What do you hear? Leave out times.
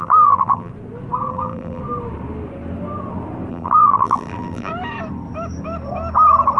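Zebra dove (perkutut) singing loudly.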